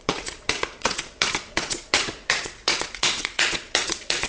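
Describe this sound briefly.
A deck of angel oracle cards being shuffled by hand.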